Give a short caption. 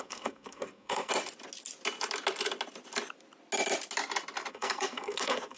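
A hand ratchet clicking in quick bursts as bolts on a new front wheel hub bearing are run in.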